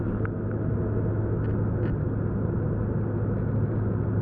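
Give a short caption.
Steady in-flight cabin noise of a Bombardier CRJ700, with its rear-mounted General Electric CF34 turbofans droning over a low constant hum and rushing air.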